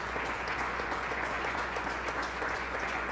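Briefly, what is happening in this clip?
Audience applauding: many hands clapping in a steady, dense applause.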